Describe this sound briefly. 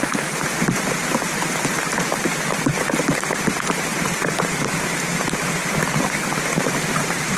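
Rain falling on a lake's surface, an even patter dotted with many irregular sharp ticks of individual drops landing close by.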